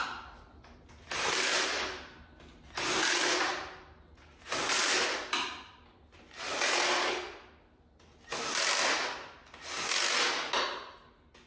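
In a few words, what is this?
impact driver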